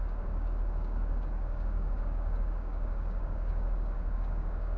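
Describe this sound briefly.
Scania K124 coach's 12-litre straight-six diesel idling steadily while parked, a constant low rumble heard from inside the driver's cab.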